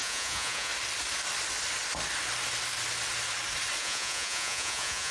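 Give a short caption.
Chicken pieces and sliced onions sizzling steadily in hot oil in a frying pan as they brown, stirred with a wooden spatula that knocks sharply against the pan a few times.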